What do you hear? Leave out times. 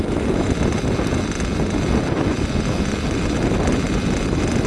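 Modified JL21 big-block .21 nitro engine of an OFNA Hyper 10SC RC short-course truck revving unevenly under throttle.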